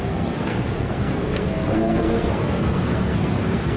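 A steady low rumble, with a faint murmured voice about halfway through and a faint tick or two.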